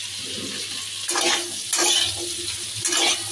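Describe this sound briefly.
Carrots, green beans and cauliflower sizzling steadily in ghee in a pan over a medium gas flame.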